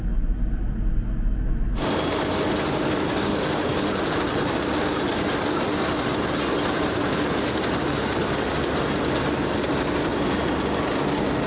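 Nexat combine harvester cutting wheat. For about two seconds it is a deep low rumble heard inside the cab. Then it switches abruptly to the machine's loud, steady running noise heard from outside, close to the draper header, with a constant hum through it.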